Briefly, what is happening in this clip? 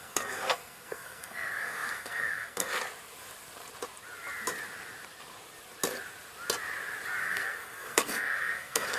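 Birds calling over and over, with scattered sharp clicks and knocks from a metal ladle stirring shrimp as they deep-fry in a pot of oil.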